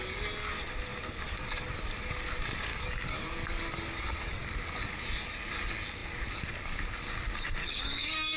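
Wind buffeting the microphone of a camera riding on a mountain bike along a singletrack trail, with a steady low rumble from the ride and a few sharp knocks.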